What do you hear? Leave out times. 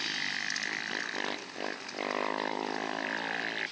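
Dirt bike engine revving hard, its pitch dropping briefly at each gear change.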